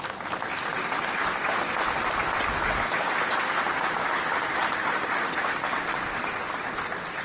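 Crowd applauding: a dense patter of many hands clapping that builds just after the start and fades away near the end.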